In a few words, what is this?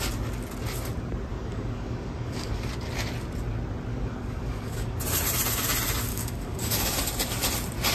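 macaroni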